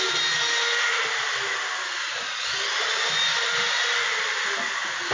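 A steady whirring hiss of a running electric motor, holding the same level throughout with faint high-pitched sweeps.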